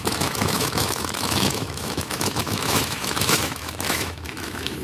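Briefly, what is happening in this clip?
Plastic packaging crinkling and rustling by hand as a clear plastic bag and a red plastic courier mailer are handled and picked open, in irregular bursts throughout.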